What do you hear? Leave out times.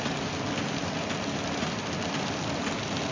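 Zono KM330 paper bag machine running steadily, a dense, even mechanical noise with a low hum as the kraft paper web feeds over its rollers.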